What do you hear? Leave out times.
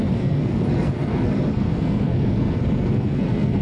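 Steady cabin roar of a jet airliner on final approach, its engine and airflow noise heard from a seat beside the wing.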